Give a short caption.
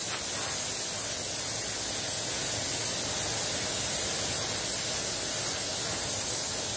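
Steady hiss of a paint spray gun's compressed air, spraying clear coat onto a car bumper at about 1.7 bar in full, unbroken passes.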